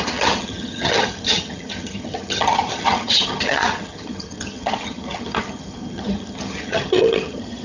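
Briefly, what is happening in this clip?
Eating and drinking sounds at a table.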